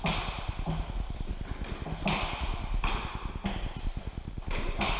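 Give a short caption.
A fives rally.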